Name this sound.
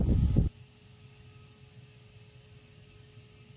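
furnace fan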